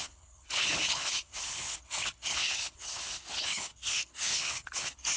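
Aerosol can of rubberized undercoating spraying in a series of short hissing bursts, several of them brief squirts, stopping about two-thirds of the way through.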